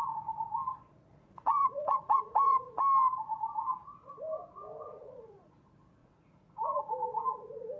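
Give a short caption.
Zebra dove (Bangkok-type perkutut) singing.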